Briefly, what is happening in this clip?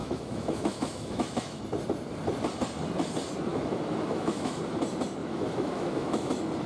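Container freight train passing close by, behind an EH200 electric locomotive: the wagons' wheels clatter over the rail joints in a rapid, steady run of clicks over a continuous rumble.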